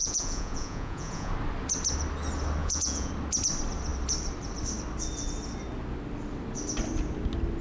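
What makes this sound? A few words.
bird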